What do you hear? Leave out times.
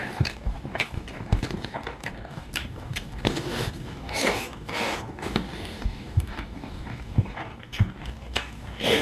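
Close-up mouth sounds of two people eating chicken biryani with their hands: chewing, lip-smacking and biting as a run of short wet clicks.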